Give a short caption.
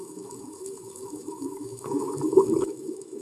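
Scuba breathing through a regulator, heard underwater.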